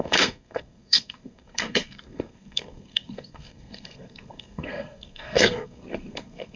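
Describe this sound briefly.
A person eating close to the microphone: chewing with sharp, crisp crunches and mouth clicks at irregular intervals.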